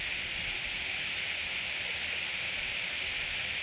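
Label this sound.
rain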